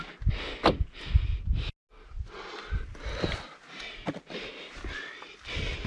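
Heavy breathing in repeated swells, with low thumps, and a brief cut to silence about one and a half seconds in.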